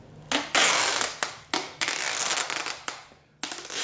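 Sellotape being pulled off the roll in several quick pulls and pressed around a box wrapped in cling film, the tape and plastic film crackling and rustling.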